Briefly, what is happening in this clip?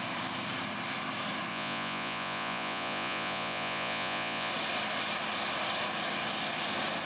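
Renault farm tractor's engine running steadily under load while it pulls a mower cutting grass for silage.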